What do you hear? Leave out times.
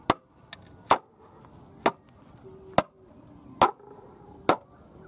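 Bamboo post being driven into the ground by blows from a length of green bamboo swung as a mallet.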